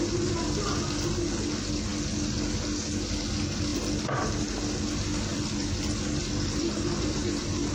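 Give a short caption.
Chicken pieces frying in a pan, a quiet steady sizzle.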